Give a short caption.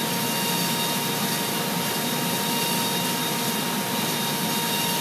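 Willemin Macodel W408B five-axis mill finish-milling stainless steel with a small ball-nose end mill, spindle at 28,000 RPM under flood coolant. The result is a steady high spindle whine with several fixed tones over the hiss of coolant spray and cutting.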